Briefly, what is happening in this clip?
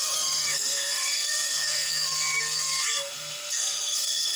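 Electric angle grinder grinding the steel frame at a body mount on a CJ7 Jeep.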